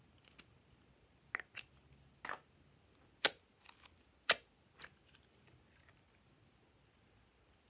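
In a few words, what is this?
slime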